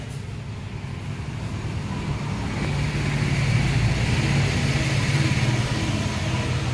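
A motor engine running steadily with a low hum, growing louder over the first three seconds and then holding level.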